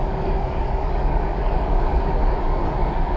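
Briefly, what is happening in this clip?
Interior running noise of an MTR East Rail Line R-Train electric multiple unit in motion, heard inside the car by the doors: a loud, steady rumble of wheels on rail with no break.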